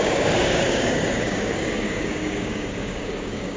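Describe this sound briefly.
Intercity coach bus driving past close by and pulling away.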